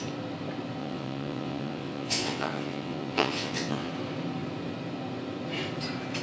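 Scattered light clicks and small knocks, in a few clusters, over a steady low hum, as a snowblower engine is eased round slowly by its recoil pull starter with the spark plug out.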